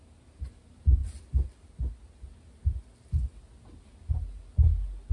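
Footsteps on an indoor floor, dull thuds about twice a second as a person walks back toward the camera.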